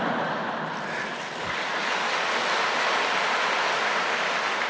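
A large congregation in a big hall reacting with a wash of crowd noise that swells about one and a half seconds in and begins to ease off near the end.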